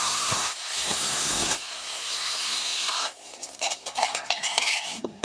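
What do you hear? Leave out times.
A run of metalworking sounds.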